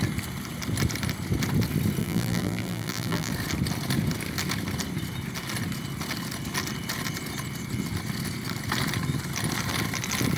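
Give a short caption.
Bicycle being ridden on a road, heard from a handlebar-mounted camera: a steady rumble of tyres and wind on the microphone that rises and falls, with scattered small clicks and rattles.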